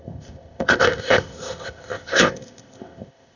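Plastic clicks and light rattles from the cassette compartment door of a Panasonic RX-5050 boombox being opened and handled. Several sharp clicks fall between about a half and two and a half seconds in.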